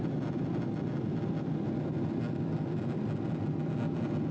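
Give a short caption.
Jet airliner cabin noise during the climb-out: the steady low rumble of the engines and the air rushing past the fuselage, even in level with no change.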